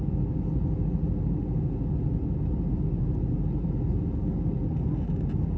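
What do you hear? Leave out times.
Airbus A321-200 cabin noise in flight: a steady low rumble of engines and airflow, unchanging throughout.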